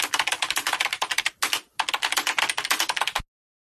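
Rapid typing on a computer keyboard: a quick run of keystrokes with two brief pauses, stopping short about three and a half seconds in.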